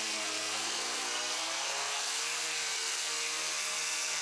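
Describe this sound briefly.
Two-stroke snowmobile engine running low and steady.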